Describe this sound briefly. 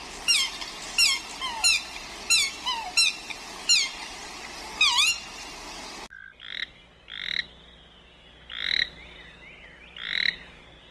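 Three recorded animal calls in turn, each cut off abruptly.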